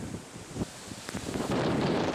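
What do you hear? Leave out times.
Hurricane-force wind gusting through trees, with wind-driven rain and heavy wind buffeting on the microphone. The noise rises and falls in gusts, with several brief lulls.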